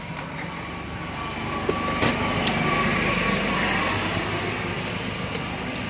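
A passing motor vehicle: broad engine and road noise swells to a peak about halfway, then fades. A few sharp knocks from the cardboard TV box being handled come through on top.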